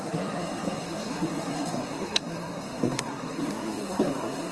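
Steady mechanical hum holding several level tones, with a few sharp clicks or knocks about two and a half, three and four seconds in.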